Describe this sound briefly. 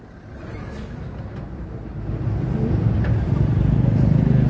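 Road traffic.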